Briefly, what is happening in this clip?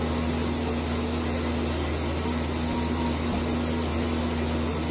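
Baker 3665D portable bandsaw mill running steadily as its band blade saws through a log: a continuous drone with a strong high hiss over a low hum, shifting slightly in the low end a few times.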